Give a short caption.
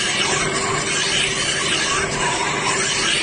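Steel hedge-shear blade ground against a rotating sharpening stone wheel: a steady scraping hiss as the edge is sharpened, with the wheel's motor humming underneath.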